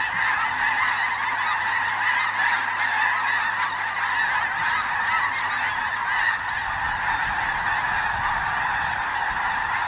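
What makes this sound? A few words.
goose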